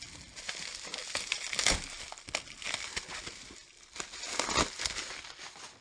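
Packaging being opened and handled by hand: rustling and scraping with sharp clicks, loudest in two bursts about one and a half and four and a half seconds in.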